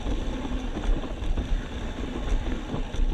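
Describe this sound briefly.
Steady rush of wind and rolling trail noise on a rider-carried camera during a trail ride, with scattered small clicks and knocks.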